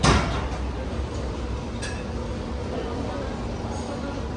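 Stainless steel roll-top chafing dish giving one loud metal clank as its lid is opened, then a ladle clinking lightly in the pan about two seconds in, over a steady murmur of voices.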